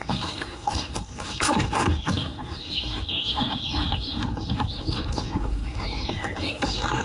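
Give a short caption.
Scattered clicks and knocks of hands handling the plastic grille surround and trim clips behind a car's front grille, with faint bird chirps behind.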